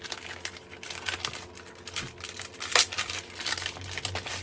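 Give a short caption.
Plastic packaging being handled and cut open at a stainless-steel sink: irregular crinkling and tearing of plastic bags and vacuum-seal film, snips of kitchen scissors, and plastic trays clicking against the sink.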